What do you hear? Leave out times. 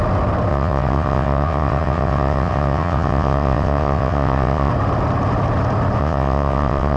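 Harley-Davidson motorcycle V-twin engine running loudly and steadily, its pitch drifting slightly up and down.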